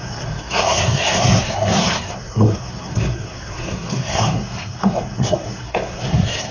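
Wooden spoon stirring a watery tomato sauce in a frying pan, scraping the pan bottom in irregular strokes from about half a second in. A few sharp knocks of the spoon against the pan come in between.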